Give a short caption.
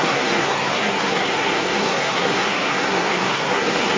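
Aquarium wet/dry filter system running: a steady pump hum with the hiss of high-flow water circulating.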